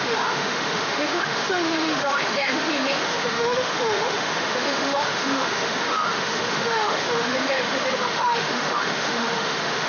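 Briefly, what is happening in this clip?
Steady rush of a waterfall and cascades pouring over smooth rock, with scattered short gurgles on top; a very noisy, unbroken water sound.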